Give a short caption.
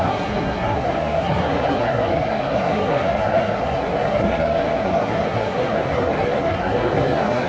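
Tokyo Metro Hanzomon Line subway train running, heard from inside the passenger car.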